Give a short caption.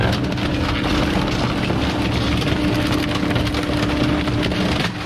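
Rear-loader garbage truck's packer blade cycling through the hopper: the engine held at high revs to drive the hydraulics, with a steady whine, while bulky household junk cracks and splinters under the blade.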